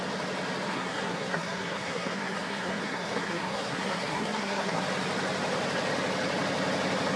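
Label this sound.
welder engine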